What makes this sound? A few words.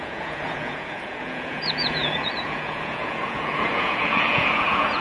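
ambience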